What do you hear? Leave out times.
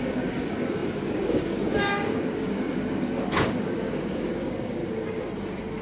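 Passenger train moving through a station, its wheels and coaches rumbling steadily.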